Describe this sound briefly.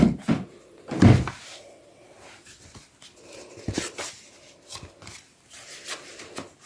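A handmade scrapbook of thick cardboard and paper pages being handled and leafed through.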